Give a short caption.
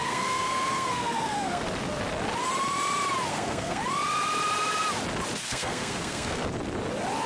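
Motor and propeller of a small low-flying model aircraft whining.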